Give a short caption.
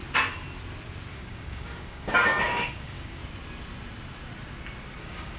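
Steel parts clanking as a crane attachment is fitted onto a forklift's steel frame.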